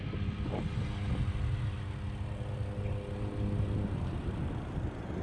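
Wind and road rumble on a camera riding along on a moving bicycle. Over it runs a steady mechanical hum that stops about three and a half seconds in.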